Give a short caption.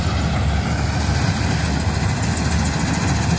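Combine harvester running steadily as it cuts ripe paddy, a constant engine and threshing drone.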